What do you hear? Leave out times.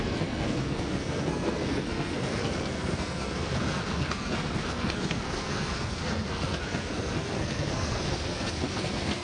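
Norfolk Southern mixed freight train's cars rolling past at close range, steel wheels running over the rails in a steady, loud noise with no letup.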